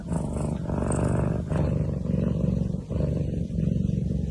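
Domestic cat purring, a faint low rumble that breaks briefly about every three-quarters of a second with each breath.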